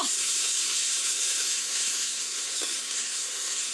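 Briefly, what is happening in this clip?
Ground spice paste sizzling in hot oil in a wok, a steady hiss that eases slightly.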